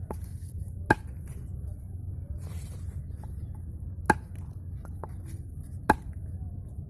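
Curved sickle blade chopping palmyra palm sprouts on a wooden log: a handful of sharp chops at irregular intervals, three of them much louder than the rest.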